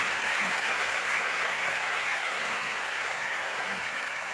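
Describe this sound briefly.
Audience applauding, gradually dying away.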